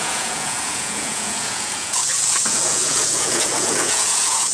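Water spraying from a hose wand onto a pickup truck's bodywork, a steady hiss that grows louder about two seconds in.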